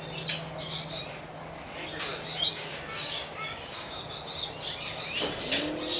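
A chorus of many birds, short chirps and squawks overlapping throughout, over a steady low hum.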